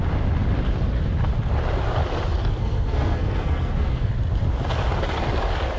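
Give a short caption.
Heavy wind rumble on the microphone from fast movement down a snowy track.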